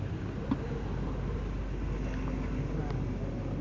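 Outdoor traffic ambience: a vehicle engine running low as an SUV moves off slowly, with indistinct voices of people in the background and a low rumble throughout.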